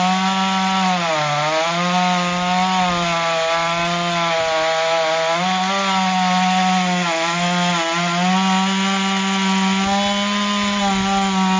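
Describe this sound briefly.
Stihl MS 661 C two-stroke chainsaw running at full throttle while cutting through a log, its high engine note dipping slightly under load.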